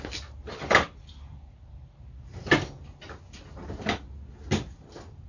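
A handful of separate light clicks and knocks, about five spread over several seconds, from small tools and parts being handled on a workbench.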